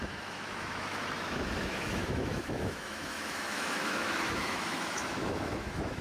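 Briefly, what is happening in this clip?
British Army Land Rover Defender utility vehicles with turbodiesel engines driving past one after another.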